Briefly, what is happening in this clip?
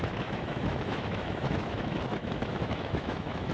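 Loud, steady wind buffeting on a microphone held out of a moving passenger train, mixed with the rumble of the train rolling along the track at speed.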